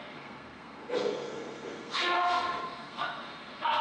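A man's voice in a few short utterances with pauses between.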